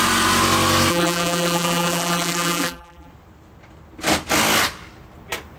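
Cordless power drill/driver running steadily for about three seconds as it drives a screw through a steel strap hinge into a wooden fence gate, then stopping abruptly. Two short bursts from the tool follow about a second later.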